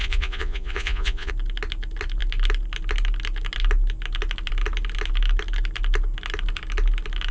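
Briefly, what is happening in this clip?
Continuous fast typing on a Mode65 custom mechanical keyboard with lubed Marshmallow switches on a POM plate, hotswap PCB and GMK doubleshot keycaps: dense, even keystroke clacks.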